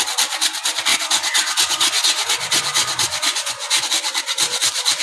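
Metal hand grater scraping in quick, regular strokes as a white food is grated into shreds.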